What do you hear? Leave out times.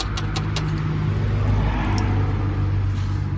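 Water running out of a Mazda MX-5 Miata's freshly unplugged sill rail drains onto pavement.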